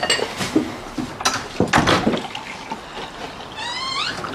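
A few sharp china clinks and knocks of cups and spoon, then tea poured from a china teapot into a cup near the end, the pouring sound rising in pitch as the cup fills.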